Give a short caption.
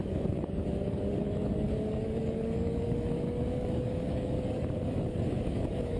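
Onboard sound of a sport motorcycle at speed: heavy wind rush over the microphone, with the engine's note beneath it rising and falling slowly as the throttle is opened and eased.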